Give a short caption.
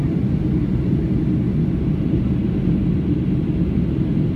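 Steady low rumble of a Boeing 737 in flight, heard inside the passenger cabin: jet engine noise and airflow over the fuselage, with no change throughout.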